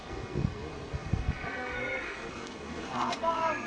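Sheep bleating: one held call about one and a half seconds in, and another that rises and then holds near the end.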